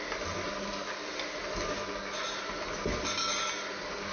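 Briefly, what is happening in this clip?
Electric hand mixer running steadily in a stainless steel bowl.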